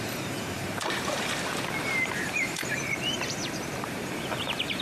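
Birds calling over steady outdoor hiss: a few short whistled notes in the middle, then a quick run of short descending chirps near the end. Two sharp clicks stand out, about two seconds apart.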